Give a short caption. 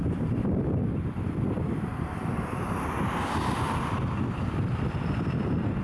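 Diesel engine of a MAN fire engine running as the truck pulls out of its bay and drives off, a steady low rumble with a few brief swells of higher noise.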